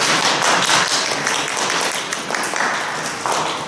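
Audience applauding: many hands clapping at once, a dense patter that eases slightly near the end.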